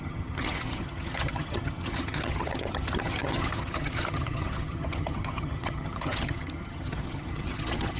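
Makeup packaging handled by hand: irregular crinkling and rustling with small crackles, busiest in the first half and again near the end.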